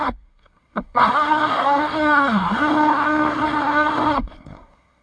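Aquacraft 2030 brushless motor of an RC speedboat whining at high speed on 4S power. It cuts out briefly near the start, comes back about a second in, dips in pitch and recovers about halfway, then stops near the end, leaving only a faint high tone.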